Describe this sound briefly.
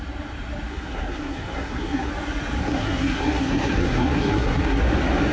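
Diesel freight locomotive approaching and passing close by at a station.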